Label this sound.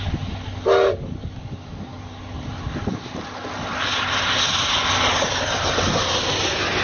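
steam train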